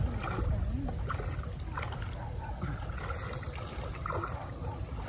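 Shallow muddy water sloshing and splashing as people wade through it, dragging a seine net and pushing a pole through the water.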